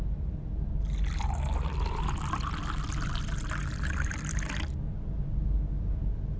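Water poured in a thin stream into a ceramic mug for about four seconds, then stopping abruptly. A steady low hum runs underneath.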